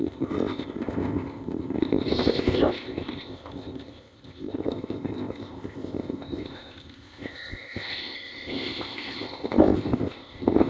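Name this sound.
wind and water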